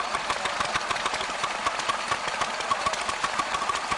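Vintage stationary engines running steadily, with a rapid, regular beat of firing strokes and mechanical clicking.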